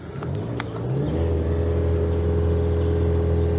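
Skoda Octavia A7's 1.6-litre engine heard at the exhaust, revved up over about a second and then held at a steady raised speed. It is a check of whether the engine holds its revs.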